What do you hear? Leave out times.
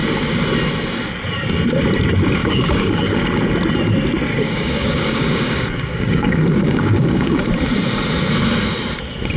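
A scuba diver's breathing through the regulator, heard through the underwater camera housing.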